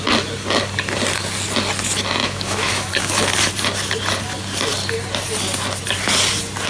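Chunks of dried starch crunching and crumbling, a quiet string of soft, irregular crunches and crackles.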